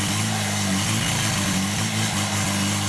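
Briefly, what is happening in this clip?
Portable fire pump's petrol engine running.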